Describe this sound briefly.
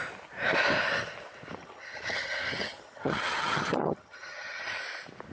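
A hiker's breathing close to the microphone while walking.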